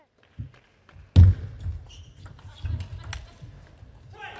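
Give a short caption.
Sounds of a table tennis hall between points.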